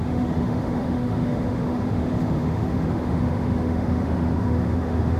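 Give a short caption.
Cabin noise inside an Airbus A380-800 airliner in flight: a steady rushing drone of engines and airflow, with a constant low hum and a fainter high tone running through it.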